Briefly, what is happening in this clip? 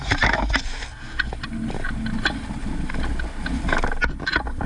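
A vehicle's engine and road noise heard from an onboard camera while driving.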